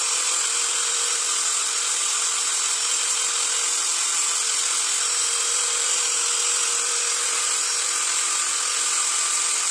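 Handheld angle grinder with a sanding pad running at a steady high whine while a small carved teak-wood lure body is sanded to shape against it. The sound cuts off abruptly near the end.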